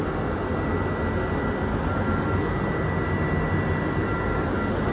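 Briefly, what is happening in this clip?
Steady roar of an Airbus A220-300 airliner in flight, engine and airflow noise heard inside the passenger cabin.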